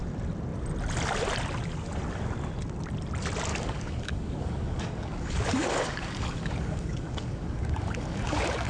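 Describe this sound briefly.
Small waves washing in over the gravel of a river foreshore, four wavelets in turn, over a steady low rumble.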